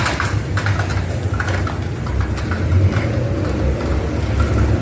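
A few light clicks and taps, mostly in the first two seconds, over a steady low hum.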